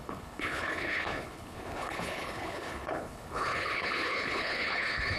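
A person breathing out audibly during exercise, two long soft breaths. A few faint clicks fall in between.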